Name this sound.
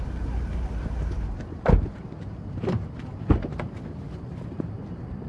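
car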